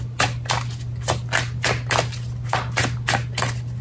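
Tarot cards being handled, giving a run of short card clicks at about three a second, over a faint steady low hum.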